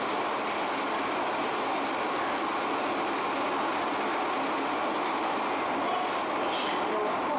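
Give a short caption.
MTR metro train heard from inside the car as it pulls away and runs through the tunnel.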